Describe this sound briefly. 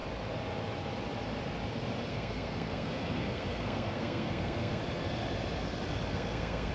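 Armstrong Air central air-conditioner outdoor condenser unit running: a steady whoosh of air through the condenser fan with a constant low hum underneath.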